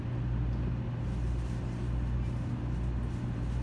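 Steady low hum and rumble of the cabin inside a 500 series Shinkansen passenger car.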